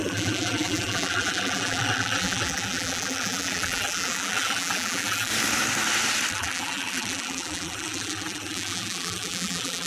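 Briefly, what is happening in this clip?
N-gauge model trains running on the track: a steady rolling hiss of the small wheels and motors on the rails, rising and falling gently as the trains go round the loop.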